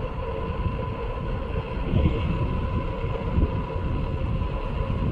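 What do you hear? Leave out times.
Mountain bike rolling along a concrete road.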